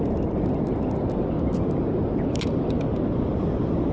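Steady low rumble of wind and surf at the shore, with a few faint ticks.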